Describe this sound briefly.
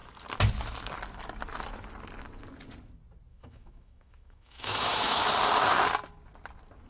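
Car tyre slowly rolling over and crushing small plastic objects and tubes on asphalt, giving a series of sharp cracks, clicks and crunches.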